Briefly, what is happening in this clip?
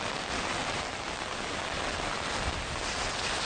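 Steady rain hiss falling on wet pavement.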